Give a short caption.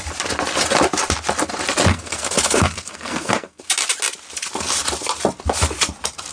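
Large cardboard boxes being torn open and unpacked: cardboard and packaging tearing, crinkling and rustling irregularly throughout, with many small sharp knocks and clicks as flaps and contents are handled.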